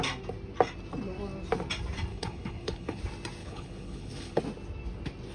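Hands patting panko breadcrumbs onto a large raw menchi katsu (minced-meat cutlet) on a plastic cutting board, with scattered sharp knocks of a chef's knife against the board.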